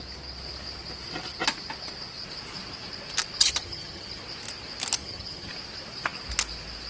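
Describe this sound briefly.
A cleaver chopping lemongrass on a wooden chopping board.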